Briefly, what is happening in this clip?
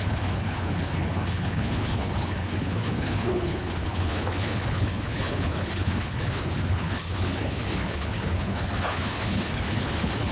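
A long freight train's cars rolling steadily past at track side, wheels clacking over the rail joints, with brief high wheel squeals several times.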